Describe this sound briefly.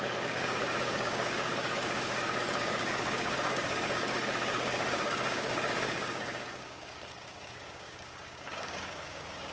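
Diesel engine of a restored UTB 445 DT tractor running steadily.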